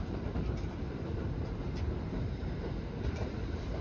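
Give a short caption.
Subway train running on nearby track, a steady low rumble with wheels clicking over rail joints.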